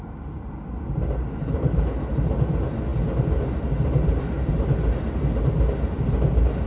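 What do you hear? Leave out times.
Keio Line commuter train passing over a level crossing, its wheels rumbling on the rails.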